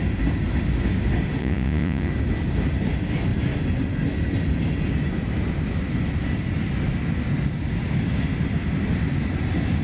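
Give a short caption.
Freight cars of a BNSF train rolling past close by on the climb up the Cajon Pass: a steady, loud rumble of steel wheels on rail.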